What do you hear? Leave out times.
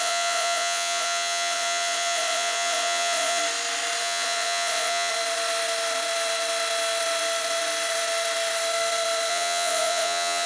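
Corded electric drill running at steady speed as it bores a hole into a block of hard wood, a steady motor whine.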